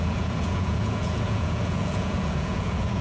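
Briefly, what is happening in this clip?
Barley water at a rolling boil in a stainless steel pot on an electric hob.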